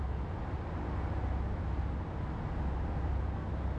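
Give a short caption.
JR Shikoku 2700 series diesel railcar idling at a standstill: a steady low engine rumble that swells and eases.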